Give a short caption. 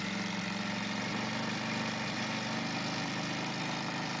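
Harley-Davidson XR1200's air-cooled 1200 cc V-twin running through a D&D aftermarket exhaust.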